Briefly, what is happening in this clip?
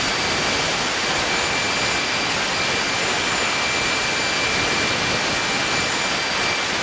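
Homemade turbojet engine running steadily at speed: a loud, even rush of jet exhaust with a steady high whine over it that holds its pitch throughout.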